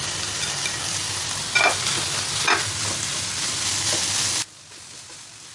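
Minced meat, onion and diced bell peppers sizzling in a non-stick frying pan as they are stirred with a plastic spatula, with two sharp knocks of the spatula about two and three seconds in. A little past four and a half seconds the sizzle drops suddenly to a much softer hiss.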